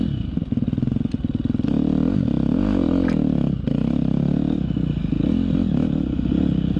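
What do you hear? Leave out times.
KTM 250 XC-F single-cylinder four-stroke dirt bike engine running hard, its pitch rising and falling with the throttle, with frequent clattering knocks from the bike.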